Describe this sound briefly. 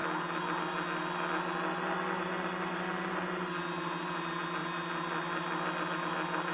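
Electric motors and propellers of a tricopter, heard close up from its onboard camera, whirring steadily in flight.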